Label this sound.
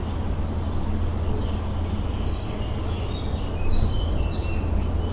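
bird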